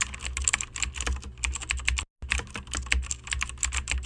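Rapid, irregular clicking with a steady low hum underneath. It cuts out completely for a moment a little past two seconds in, then resumes.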